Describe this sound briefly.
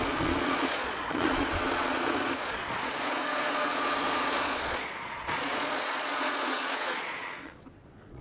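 Woodworking power tools at work. A tool's motor runs with a steady whine.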